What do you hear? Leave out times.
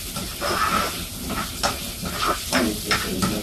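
Chopped onion sizzling as it fries in a non-stick pot, stirred with a spatula, with irregular scrapes and taps of the spatula against the pan.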